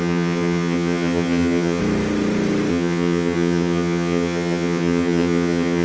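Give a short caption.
Westinghouse WPRO8500 portable generator's single-cylinder engine running steadily under a heavy resistive load (electric oven plus a stovetop burner), its governor holding output near 60 Hz as the burner comes on.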